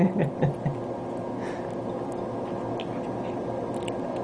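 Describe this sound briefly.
Wet chewing.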